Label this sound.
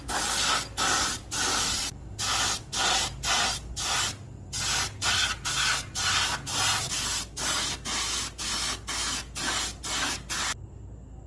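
spray gun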